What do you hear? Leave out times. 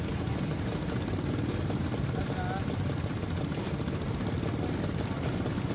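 A slow procession of many motorcycles riding past, their engines running together in a steady mixed drone.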